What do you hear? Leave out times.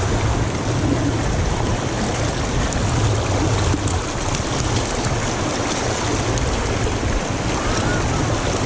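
Shallow mountain river rushing over rocks around the wading angler's legs, a steady loud wash of moving water with wind buffeting the microphone.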